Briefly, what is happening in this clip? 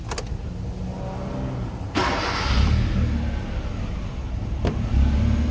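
A few clicks of a car door and cabin handling.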